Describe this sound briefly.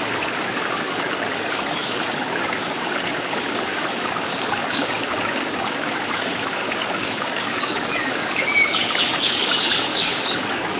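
Steady flowing-water sound like a trickling stream, with a few short bird chirps now and then.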